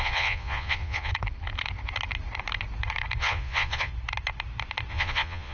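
Wind buffeting an action camera's microphone high on a parasail harness, a steady low rumble. Over it come rapid, irregular clicks and rattles of the camera and its mount in the airflow.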